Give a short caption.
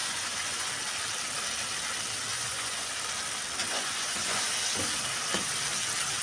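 Ground masala paste frying in oil in a kadai: a steady sizzle, with a spatula stirring and scraping it around the pan.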